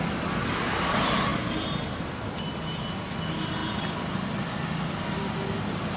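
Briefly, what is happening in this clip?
Road traffic: a steady engine hum.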